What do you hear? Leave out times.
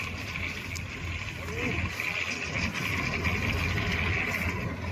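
Combine harvester running steadily as it cuts ripe wheat: a continuous engine drone with a higher, steady whirring over it.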